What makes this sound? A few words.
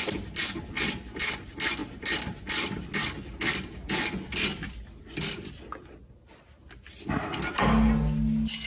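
ratchet wrench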